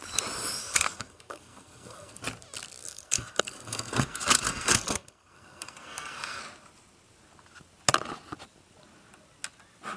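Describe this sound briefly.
Model diesel locomotive running on sectional model railroad track.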